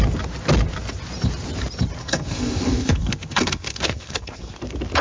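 A car being driven roughly: engine and road rumble with many irregular clunks and knocks from the car jolting.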